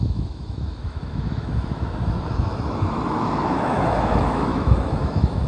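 Aircraft passing overhead: a steady engine drone that swells to its loudest about four seconds in, then fades, with gusts of wind on the microphone.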